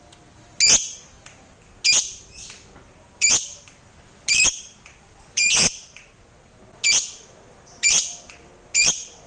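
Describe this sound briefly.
Lovebird calling.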